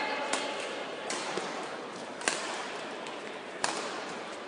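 Badminton rackets striking a shuttlecock in a rally: four sharp cracks about a second apart, the third the loudest, over steady background noise.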